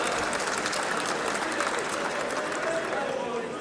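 Crowd noise in a parliamentary chamber: many voices talking and calling out over one another, with scattered clapping, as members heckle a speaker at the rostrum.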